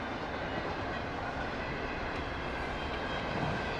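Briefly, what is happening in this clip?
CSX intermodal freight train's cars passing at speed: a steady rumble of steel wheels on rail with faint clickety-clack, and a thin high ringing held over it.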